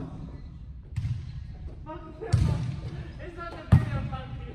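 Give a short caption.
Volleyball play on an indoor court: repeated sharp hits on the ball and the ball thudding on the floor, with short high squeaks from shoes on the court and players' voices calling out between hits.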